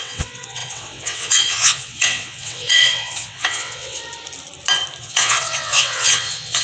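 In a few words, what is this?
spoon stirring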